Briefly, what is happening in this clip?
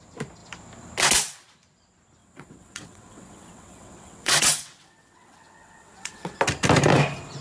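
Nail gun firing short nails into a plywood panel.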